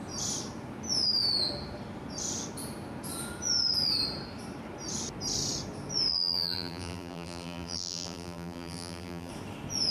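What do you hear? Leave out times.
Small garden birds calling.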